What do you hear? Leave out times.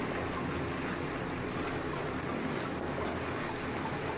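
Ginger-garlic paste and onions sizzling steadily in hot mustard oil in a kadai, a continuous even hiss with faint scattered crackles, as the paste fries until its raw smell is gone.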